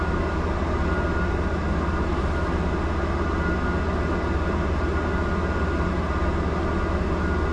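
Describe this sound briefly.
Double-decker bus standing at a red light, heard from inside its upper deck: a steady low rumble and hum from the bus's own machinery, with a faint steady high whine.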